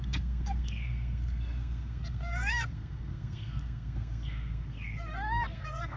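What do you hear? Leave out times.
Baby macaque calling: a few loud wavering squeals.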